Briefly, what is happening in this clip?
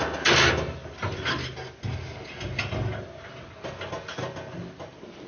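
Irregular knocks and rattles from a wire rabbit cage as rabbits move about inside it.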